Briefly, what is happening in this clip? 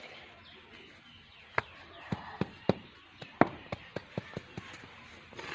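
Scattered sharp clicks and taps, irregularly spaced, from a small plastic mould being handled and pressed into damp sand.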